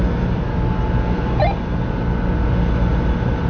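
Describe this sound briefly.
Steady rushing rumble of water flowing through the cooling-tower water piping as its valves are reopened.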